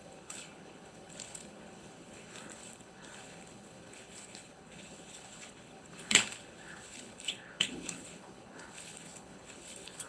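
Hand kneading a soft mixture of grated boiled potato, cauliflower and gram flour in a steel plate: faint squishing and rubbing, with a sharp click about six seconds in and a few fainter ones after it.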